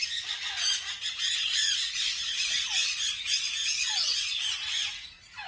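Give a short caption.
Young parrot chicks squawking and calling without a break.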